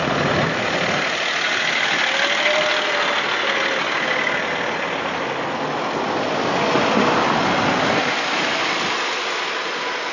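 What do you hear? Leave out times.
A convoy of fire engines and other emergency vehicles driving past one after another.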